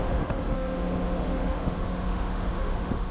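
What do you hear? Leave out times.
Race car engine running under load at speed, heard from inside the car. Its note drifts slowly in pitch, over steady wind and road noise with constant small rattles.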